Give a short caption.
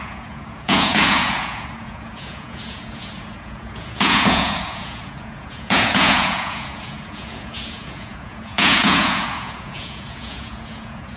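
Boxing gloves striking focus mitts in one-two (jab-cross) combinations: seven pairs of sharp smacks.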